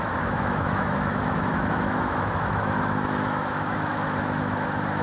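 A motor vehicle engine running steadily with a low, even hum over a constant hiss of road traffic.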